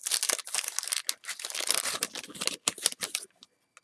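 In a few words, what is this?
plastic wrapper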